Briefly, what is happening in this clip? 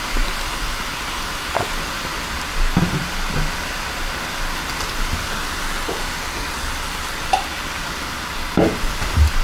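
Cut apples sizzling as they are stir-fried in a frying pan to drive off their juice, with occasional knocks and scrapes from stirring.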